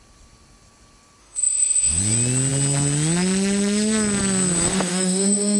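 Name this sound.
quadcopter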